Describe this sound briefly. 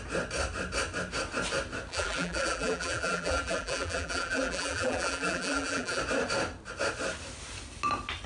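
A cloth rag is wiped back and forth over a Douglas fir desktop, rubbing finish into the wood.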